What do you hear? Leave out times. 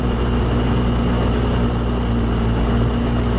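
Steady cabin drone of a 1990 Toyota 4Runner SR5 on the move: its 3.0 V6 engine and road noise mixed with the heater blower running on high.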